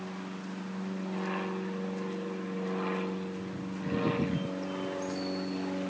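A small engine running steadily, a constant droning hum with no change in speed. A brief, thin, high chirp sounds about five seconds in.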